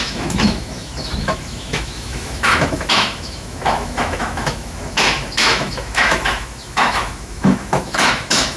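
Plastic front cowl of a Honda PCX125 scooter being pried apart with a screwdriver: irregular sharp clicks and knocks of plastic panels and clips, about a dozen spread over several seconds.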